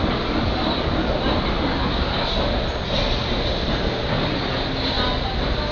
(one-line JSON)
{"title": "保安市場, 台南市 - in the market", "date": "2017-02-18 11:10:00", "description": "in the market", "latitude": "22.99", "longitude": "120.19", "altitude": "9", "timezone": "Asia/Taipei"}